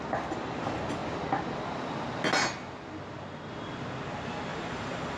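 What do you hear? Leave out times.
Kitchenware clinking as it is handled: a few light taps.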